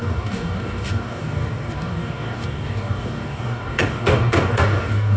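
Hammer striking a tubular fitting tool to drive the shaft assembly down to seat in an Atlas Copco MD dryer gearbox housing. A quick run of sharp knocks, about four a second, starts near the end.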